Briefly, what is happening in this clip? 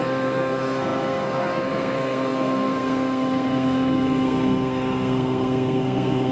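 Small personal hovercraft's engine and rear ducted fan running at a steady pitch.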